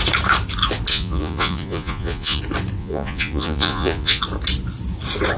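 A person chewing crunchy food: a run of small wet crunches and clicks, with one sharper crunch about two and a half seconds in.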